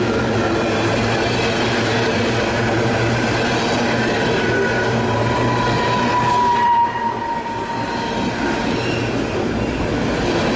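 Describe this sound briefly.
CSX freight train's container flatcars rolling past at close range: a steady rumble and rattle of steel wheels on rail.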